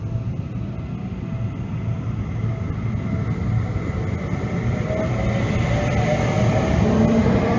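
Seibu 30000 series electric train passing close by and accelerating, its inverter-driven traction motors whining steadily upward in pitch while the train noise grows louder. A level-crossing bell pulses faintly about twice a second in the first few seconds.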